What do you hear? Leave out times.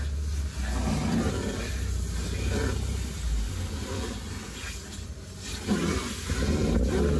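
Vacuum hose sucking across the car's back seat: a loud, steady rush over a low motor hum, wavering as the nozzle moves.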